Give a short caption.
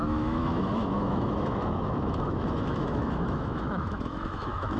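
2017 KTM EXC 300 single-cylinder two-stroke dirt bike engine revving under hard riding.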